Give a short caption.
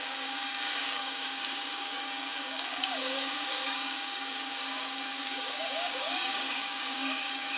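Hard plastic Habitrail OVO cage parts being fitted together by hand: scattered sharp clicks and knocks, with short squeaks as tubes and connectors are twisted into place, over a steady hum.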